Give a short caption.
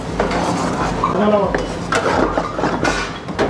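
A metal ladle stirring and scraping thick nihari gravy in a wide iron kadai, with irregular clinks and scrapes of metal on metal and a light sizzle.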